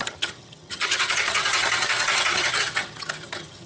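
A fast, even run of mechanical clicks starting about a second in and lasting about two and a half seconds, like a small mechanism rattling.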